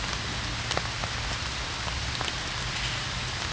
Howwell wood, Hemsworth, UK - Rain in forest
Recorded with ZOOM H1 under an umbrella and a yew tree in the rain.